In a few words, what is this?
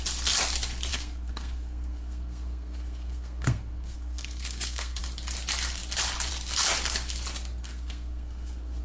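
card pack wrapper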